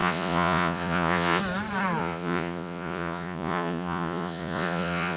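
125 cc two-stroke motocross bikes racing, their high, buzzing engine notes rising and falling over and over as the riders rev, shift and take the jumps, over a steady low drone.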